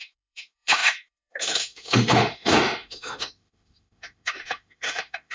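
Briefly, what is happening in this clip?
A pressed-steel toy truck body and its metal grille being handled and fitted: scattered metal clicks and scrapes.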